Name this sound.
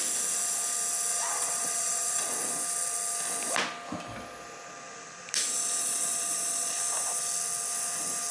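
welder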